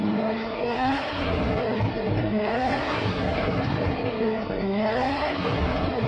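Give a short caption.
A BMW car engine, warmed up and standing still, being revved hard.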